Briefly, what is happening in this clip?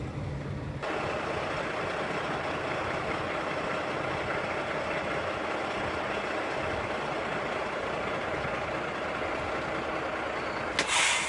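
A semi tractor's diesel engine running steadily as the truck backs up to a loading dock.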